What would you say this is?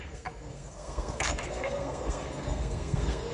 Sound effects > Objects / House appliances
FOLYProp-Samsung Galaxy Smartphone, CU Billiards, Balls, Into Box Nicholas Judy TDC
Billiards balls into box.
foley, box, Phone-recording, billiards, balls